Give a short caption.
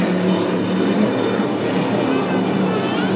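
Racing speedboat engines running steadily at speed.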